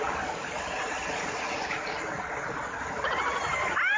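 Water of a small rocky waterfall rushing steadily, with a person's voice crying out near the end.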